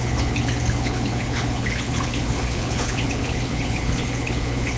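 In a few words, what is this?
fountain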